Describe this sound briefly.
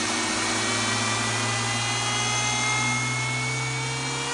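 Sprintex Stage 2 twin-screw supercharger on a 2015 Jeep Wrangler's 3.6-litre V6, whining over the running engine.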